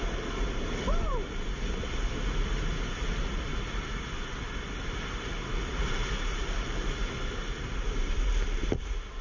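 A loud, steady rush of water and a body sliding down an enclosed tube water slide. A short 'woo' shout comes about a second in, and a single sharp knock near the end as the rider reaches the splash pool.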